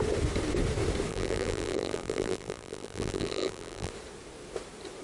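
Footsteps and gear rustling as an airsoft player moves on foot across dirt and grass. After about two and a half seconds it turns quieter, with a single sharp click about three and a half seconds in.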